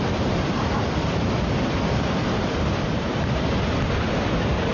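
River rapids rushing over boulders, a steady full roar of whitewater. The river is running high and brown after a night of heavy rain.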